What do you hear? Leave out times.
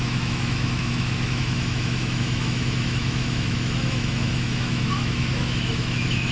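A Nissan car's engine idling with a steady low hum.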